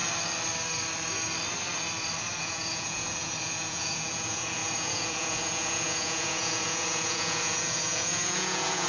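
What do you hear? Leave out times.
Gaui 330X electric quadcopter in flight, its motors and propellers giving a steady, many-toned whine.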